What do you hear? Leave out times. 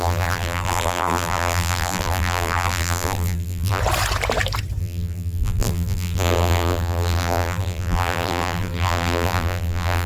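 Shallow pond water splashing and sloshing in irregular bursts as a person wades and moves a plastic basin through it, with a few sharp knocks, over a steady low hum.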